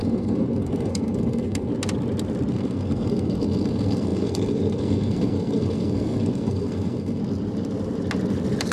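Jet boat's engine running steadily, a dense even rumble, with a few light clicks and knocks about one and a half seconds in and again near the end.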